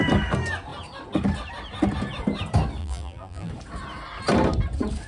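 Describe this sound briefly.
Chickens in a farmyard crowing and clucking, with repeated pitched calls. Now and then a dull thump as sweet potatoes are dropped into a plastic basin.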